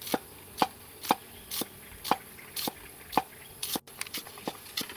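Steel cleaver chopping spring onions on a thick wooden chopping block: steady sharp knocks, about two a second.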